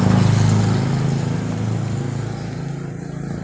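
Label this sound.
vehicle engine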